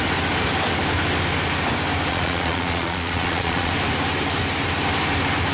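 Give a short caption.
Band sawmill machinery running steadily, with a constant low engine hum.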